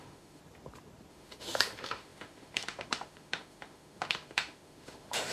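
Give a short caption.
Plastic juice pouch crinkling and crackling in the hands as it is squeezed and drunk from, with irregular crackles and a few denser stretches.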